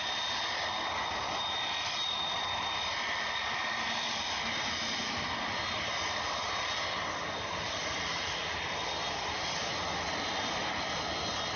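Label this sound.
jet engine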